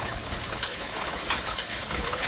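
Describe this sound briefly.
Case steam traction engine driving along the road, a steady mechanical rattle with irregular sharp knocks from the machine and its steel wheels on the pavement.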